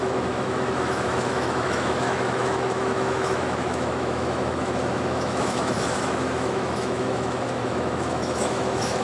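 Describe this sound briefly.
Inside a city bus cruising at expressway speed: a steady drone of engine and road noise, with a constant whine and a few light rattles.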